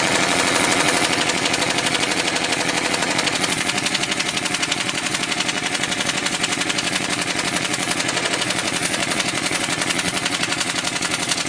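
Pneumatic impact wrench hammering non-stop on a wheel lug nut, a rapid, steady rattle that does not break the nut loose: the lug nut is over-tightened.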